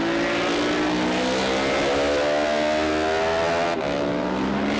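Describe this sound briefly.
Racing motorcycles passing at full speed one after another, three loud passes with each engine note rising as the bike approaches and dropping steeply as it goes by, broken by sudden cuts.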